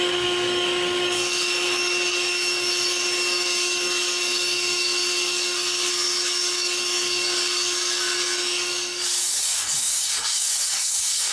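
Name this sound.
sanding block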